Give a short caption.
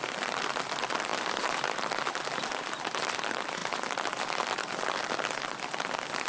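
Steady rain falling, a dense patter of close individual drops over an even hiss.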